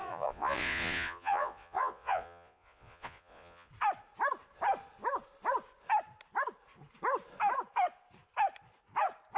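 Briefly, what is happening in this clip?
Hunting dogs barking in quick, continuous, overlapping barks: baying at a wild boar they have brought to a stand.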